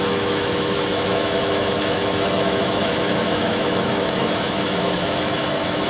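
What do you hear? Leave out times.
Finnish VR Sr2 electric locomotive running light at low speed.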